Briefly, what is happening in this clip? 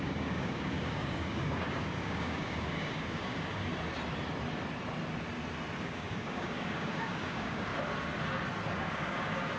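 Container freight wagons rolling slowly past on steel rails: a steady rumble of wheels on track with occasional faint clicks.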